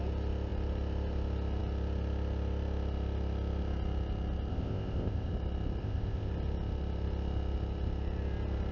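Dirty Hand Tools 800-watt inverter generator's small 40 cc four-stroke engine running steadily.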